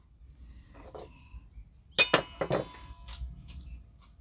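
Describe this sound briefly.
Stainless steel dog bowl being handled on a wooden cigar box: a light knock.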